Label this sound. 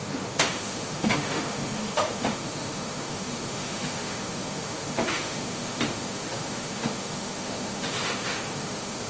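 deck oven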